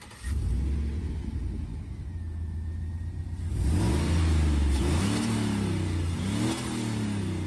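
Turbocharged Chevrolet Silverado pickup engine starting up about half a second in and idling, then revved twice from about four seconds in, the pitch rising and falling with each rev.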